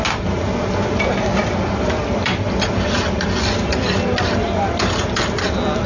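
Long-handled metal spatula clanking and scraping on a large flat metal griddle as pieces of meat are stirred and turned in oil. About a dozen sharp metallic strikes come at irregular intervals over a steady sizzle of frying meat.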